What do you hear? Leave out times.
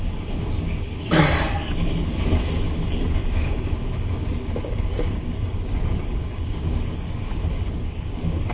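Running noise of a moving double-decker passenger train heard from inside the carriage: a steady low rumble of the wheels on the rails.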